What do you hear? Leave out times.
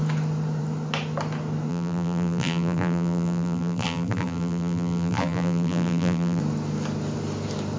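A steady low mechanical hum, with a few short, sharp clicks scattered through it.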